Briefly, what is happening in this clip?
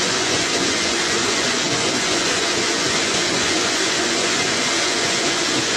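Xingyi concrete floor grinder running, a steady mechanical noise with a held hum.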